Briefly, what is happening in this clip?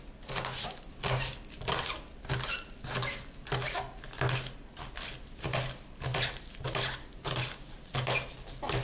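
Kitchen knife slicing through green onion stalks on a wooden cutting board.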